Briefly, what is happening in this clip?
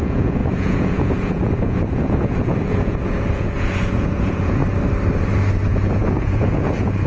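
A motorboat's engine runs with a steady drone under wind buffeting the microphone.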